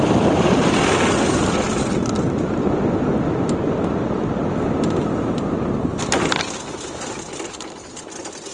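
Sound from on board a model aircraft: steady rushing noise of the propeller and airflow. A short cluster of knocks comes about six seconds in as it touches down on the grass, and then it goes quieter.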